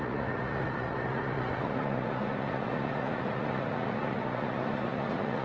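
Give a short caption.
Self-propelled sugar beet harvester at work, heard as a steady diesel engine drone mixed with the running of its lifting and cleaning gear.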